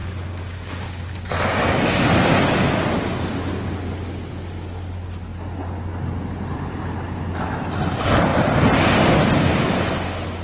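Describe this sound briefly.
Sea waves washing against the shore, with three louder surges.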